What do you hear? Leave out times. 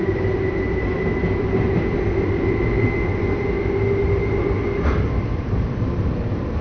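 Tokyu 8590-series commuter train heard from inside its motor car in a subway tunnel: the steady whine of its field-chopper traction control and motors over wheel and rail rumble.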